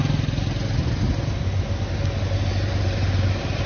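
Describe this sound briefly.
JCB backhoe loader's diesel engine running steadily as it drives along the road.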